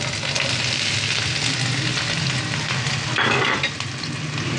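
Chopped vegetables (capsicum, cabbage, onion, green chilli) sizzling and crackling in a little hot oil in a pan, with a brief louder clatter about three and a half seconds in.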